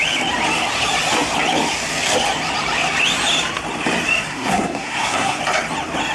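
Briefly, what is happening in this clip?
Radio-controlled off-road cars racing on a dirt track, their motors whining up and down with the throttle, with a few sharp knocks.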